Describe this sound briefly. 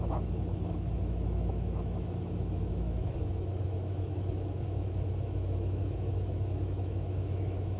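Amazon Prime delivery van's engine running with a steady low rumble as the van turns around.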